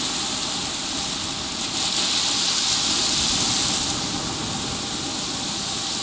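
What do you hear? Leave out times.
Small ocean waves lapping onto a sandy beach: a continuous rushing hiss of surf that swells and fades as each wave breaks and washes up the sand, several times over.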